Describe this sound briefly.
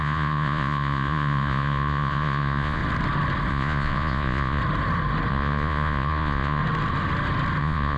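Dirt-track pro truck's race engine running hard, heard from inside the cab during a race. It is loud and unbroken, its pitch climbing and holding.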